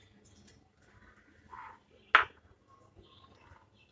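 Small glass ingredient bowls handled over a stainless steel mixing bowl: a few faint taps, then one sharp clink of glass on a dish a little over two seconds in.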